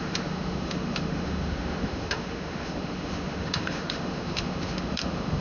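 Scattered light metallic clicks of a combination wrench on the cam chain tensioner lock bolt of a Honda XL250 engine, as the bolt is loosened to free the tensioner. Behind them is a steady low hum.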